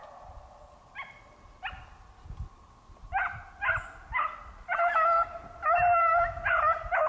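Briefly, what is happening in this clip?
A pack of beagles baying as they trail a rabbit's scent, many voices overlapping.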